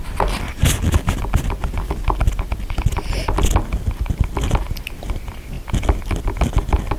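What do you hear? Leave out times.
Close-up crackling and tapping from fingers handling a headphone cable's inline microphone.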